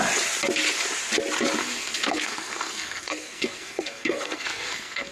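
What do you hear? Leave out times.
Long metal spatula scraping and knocking against a large metal cooking pot as mutton is stirred into frying spices, with a brief metallic ring after many strokes. A steady sizzle of the meat frying runs underneath.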